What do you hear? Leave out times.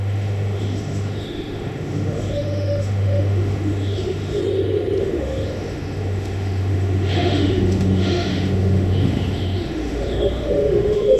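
Garden birdsong: small songbirds chirping and twittering high up.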